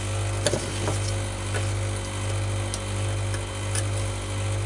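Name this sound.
hum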